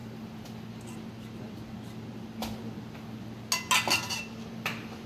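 A metal spoon clinking against dishes: a single click, then a quick cluster of ringing clinks about four seconds in, and one more click shortly after, over a steady low hum.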